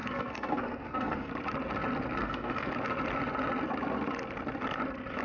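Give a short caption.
Steady ride noise at road speed.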